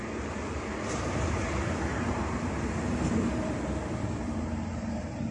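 Steady low mechanical rumble, swelling slightly in the middle and easing toward the end.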